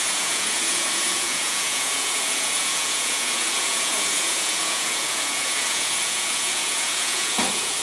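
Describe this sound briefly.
Dyson V11 Absolute Extra cordless stick vacuum running steadily as it is pushed over the floor: a constant rush of air with a thin high whine from the motor.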